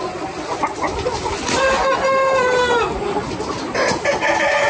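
A flock of chickens clucking, with a rooster crowing one long, slightly falling crow about two seconds in and another rooster beginning a crow near the end.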